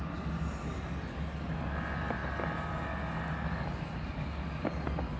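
Steady low engine rumble, with a held tone for about two seconds in the middle and a few faint firework crackles near the end.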